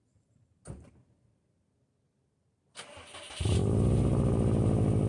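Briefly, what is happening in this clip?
2012 Subaru WRX STI's turbocharged 2.5-litre flat-four, on a freshly built Type RA shortblock, cold-starting.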